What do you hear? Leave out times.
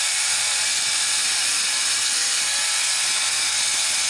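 Capstan winch motor running steadily as it hauls in rope, lifting a bull moose carcass upright on a jet boat's bow.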